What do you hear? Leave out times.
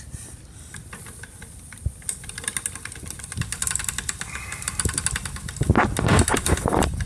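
Antique wooden spinning wheel turning, a fast run of small wooden clicks.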